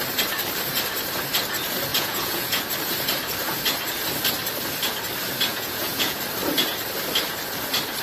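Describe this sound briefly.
GSF 1100 folder gluer running six-corner boxes.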